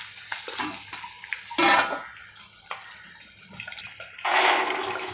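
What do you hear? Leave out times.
Hot oil sizzling as prawns deep-fry in a kadai.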